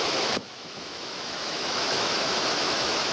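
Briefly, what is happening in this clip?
Whitewater rapids rushing over rocks.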